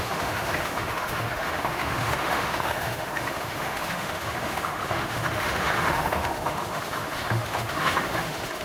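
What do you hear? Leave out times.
Chicken and vegetables simmering in a stainless steel pot, a steady bubbling hiss, while a plastic spoon stirs curry paste through them, with a few light knocks of the spoon against the pot.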